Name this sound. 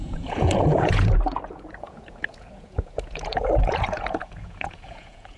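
water splashing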